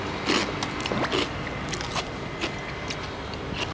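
A person eating and drinking: irregular crunchy clicks at about one or two a second, with a quick cluster near the end, over a steady low hum of street traffic.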